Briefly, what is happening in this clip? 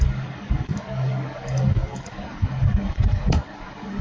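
Computer mouse clicks.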